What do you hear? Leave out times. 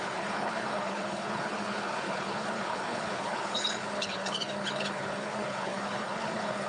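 Car driving on a wet road, heard from inside the cabin: steady engine hum and tyre noise, the engine's pitch drifting slowly up and down with speed.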